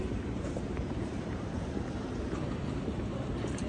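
Steady low rumble and hiss of outdoor city background noise, with no single clear event.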